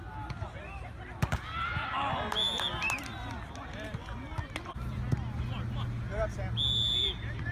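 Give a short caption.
A volleyball struck again and again by players' hands and forearms during a rally: several sharp slaps.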